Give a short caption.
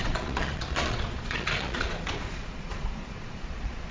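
Computer keyboard and mouse clicks, soft scattered taps at an uneven pace.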